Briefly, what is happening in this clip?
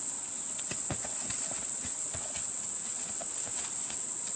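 Steady, high-pitched drone of a forest insect chorus, with scattered light clicks and rustles.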